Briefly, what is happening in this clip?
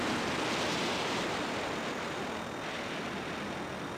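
Blade 400 electric RC helicopter in flight, heard from a camera on board: a loud, steady rush of rotor wash and wind over the microphone, with a faint high whine from the motor.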